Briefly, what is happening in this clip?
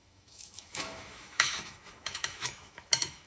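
Metal spatula scraping across a steel cold plate, pushing a frozen sheet of ice cream up into a roll.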